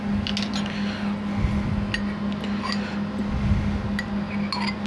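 Light clicks and taps as a mustard jar and its plastic cap are handled and mustard is tipped into a ceramic bowl, over a low steady hum.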